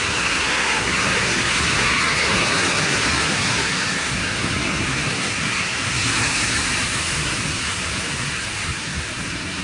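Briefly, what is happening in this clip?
Surf breaking on a sandy beach.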